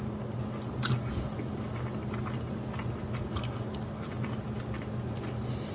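A man chewing a mouthful of a breakfast sandwich, faint, with a few soft mouth clicks, over a steady low hum.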